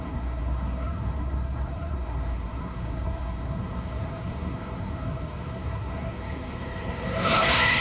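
FPV racing quadcopter's propellers whining as it flies low past, swelling quickly near the end and dropping in pitch as it goes by.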